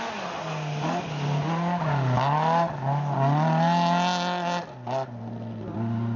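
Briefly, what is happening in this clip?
Small rally hatchback's engine revving hard at full throttle. Its pitch climbs and drops again and again as it changes gear and lifts off.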